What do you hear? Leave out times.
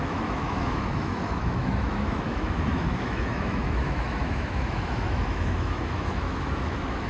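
City street traffic: a steady rumble of passing cars.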